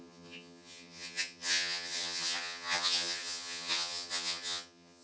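Plastic packet of instant pudding mix crinkling as it is squeezed and shaken to pour the powder out, with sharp crackles; the crinkling dies away about a second before the end.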